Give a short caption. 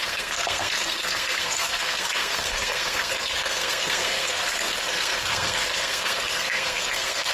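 Funnel-cake batter frying in canola oil heated to 350 degrees: a steady sizzle with a few sharp pops scattered through it.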